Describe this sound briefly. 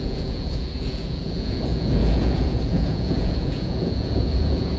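Interior running noise of a tram.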